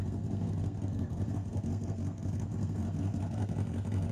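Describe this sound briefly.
Motorcycle engine mounted in the back of a van, idling steadily through twin upswept exhaust pipes.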